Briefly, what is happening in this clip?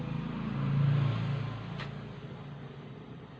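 A motor vehicle passing by.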